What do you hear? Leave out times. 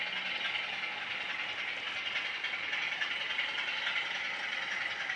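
Model trains running on the layout's track: a steady, even rattle of small wheels and motors that holds throughout.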